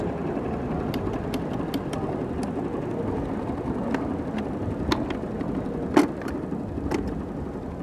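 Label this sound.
solenoid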